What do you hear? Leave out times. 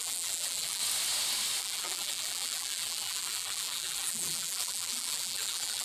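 Batter-coated green chillies deep-frying in hot oil in a kadai.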